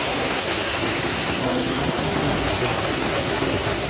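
Water pouring down a dam spillway: a steady, even rush of falling water.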